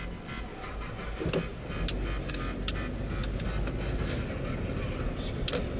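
Car cabin noise while driving slowly: a steady low engine and road rumble, with several sharp, irregular clicks and knocks, the loudest about a second in and another near the end.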